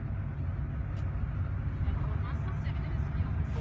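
Steady low rumble of a minibus's engine and road noise, heard from inside the cabin while it drives, under faint talk among the passengers.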